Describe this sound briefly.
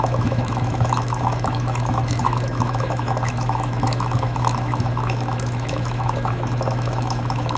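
Single-serve pod brewer dispensing a thin stream of hot liquid into a ceramic mug, a steady splashing trickle over a continuous low hum from the machine.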